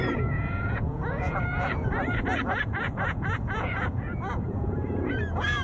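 Geese honking: a call at the start, then a quick run of short honks about two to four seconds in, and another call near the end.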